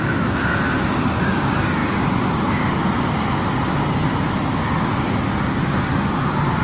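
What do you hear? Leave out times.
Steady low outdoor background rumble with faint short calls scattered through it.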